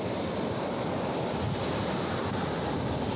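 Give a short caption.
Steady rush of a shallow mountain river running fast over a stony bed and small rapids.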